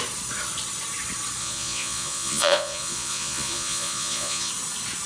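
Water running steadily from a kitchen tap, starting suddenly. About two and a half seconds in there is one loud, short sound.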